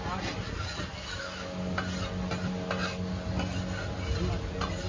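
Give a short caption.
Soft rustles and light taps as halved burger buns are handled and pressed down onto a steel tray.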